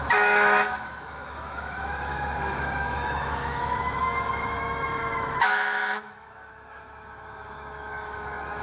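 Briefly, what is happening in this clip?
Fire engine sirens wailing in long slow glides, winding up and falling away over and over as the trucks pass.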